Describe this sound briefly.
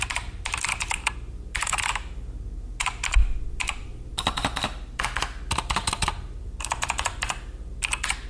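Typing on a computer keyboard: irregular runs of quick key clicks broken by short pauses, with a few heavier thuds among them.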